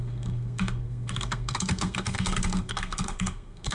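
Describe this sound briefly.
Typing on a computer keyboard: a few separate keystrokes.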